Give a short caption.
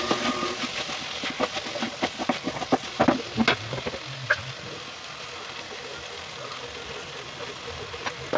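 Okra, onion and tomato stir-fry sizzling steadily in a kadai.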